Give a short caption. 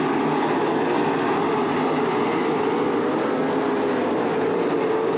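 A field of 305 sprint cars' small-block V8 engines racing around a dirt oval, their exhausts blending into one steady, unbroken drone.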